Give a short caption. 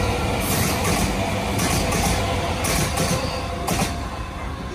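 Commuter electric train running past.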